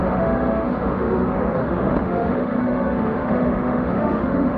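Steady road and engine noise from inside a moving vehicle at highway speed.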